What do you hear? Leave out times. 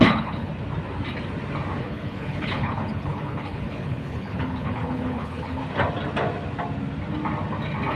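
Kobelco hydraulic excavator's diesel engine running steadily as it digs and swings a load of river stones, with a handful of sharp clanks and rattles from the steel bucket striking and scraping rocks.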